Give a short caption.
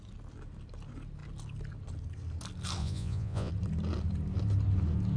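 Crunchy bites and chewing of crispy fried moringa-leaf fritters (bakwan daun kelor), a run of short crackles.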